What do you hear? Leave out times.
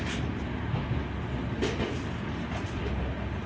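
Senboku Rapid Railway 7020 series electric train running along the line, heard from inside the driver's cab: a steady rumble of wheels on rail with occasional sharp clacks over rail joints and points.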